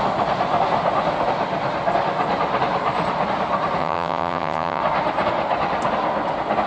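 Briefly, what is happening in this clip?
Rear coaches of a steam-hauled passenger train rolling past on the rails, wheels clattering over the track.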